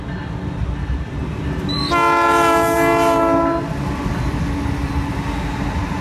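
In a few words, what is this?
train horn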